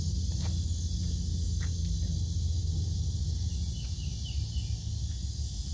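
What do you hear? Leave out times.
Outdoor ambience: a low, uneven rumble of wind on the microphone, a steady high hiss of insects, and a few faint bird chirps.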